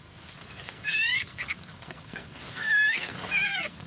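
High-pitched animal calls: a quick fluttering call about a second in, then a rising call followed by a wavering one around three seconds in.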